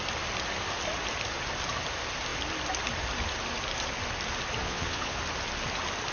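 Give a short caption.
Steady rain falling: an even hiss with scattered ticks of single drops.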